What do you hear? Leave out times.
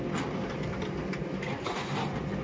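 Heavy machinery running steadily, a hum with a few held tones, while scrap sheet metal clanks and scrapes as an excavator's lifting magnet loads it into a hydraulic scrap-metal baler.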